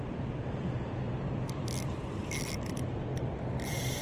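Spinning reel on an ultralight rod ratcheting and whirring in several short bursts while a hooked fish is played on light line, the longest burst near the end. A steady low rumble runs underneath.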